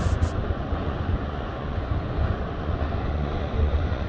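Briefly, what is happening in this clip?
A waterfall plunging into a pool makes a loud, steady rushing noise, with wind buffeting the microphone in deep, uneven thumps underneath.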